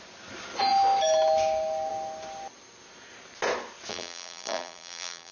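Two-note ding-dong doorbell chime, a higher note then a lower one, ringing for about two seconds before cutting off abruptly. Then two sharp thumps about a second apart.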